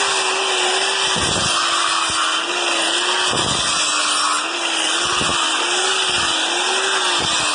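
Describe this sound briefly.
Angle grinder with a slit abrasive sanding disc sanding a wooden slab and its resin-and-sawdust filler: a motor whine that wavers as the disc is pressed into and eased off the wood, over a steady hiss of sanding.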